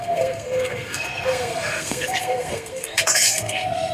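A dove cooing over and over in short, low calls. Liquid trickles through a steel mesh strainer into a bowl, and a sharp metal clink comes about three seconds in.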